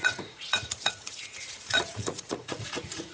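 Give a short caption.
Wire whisk beating butter in a cut-glass bowl: rapid, irregular clinks of metal wires striking the glass, each with a short ring.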